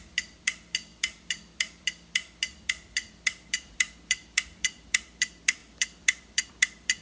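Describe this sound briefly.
Relays on an eight-channel DMX relay output board clicking on and off as a programmed sequence steps through the outputs.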